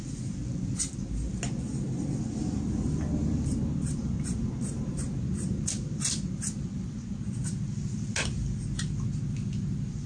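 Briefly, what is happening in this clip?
Drawing materials handled close to the microphone.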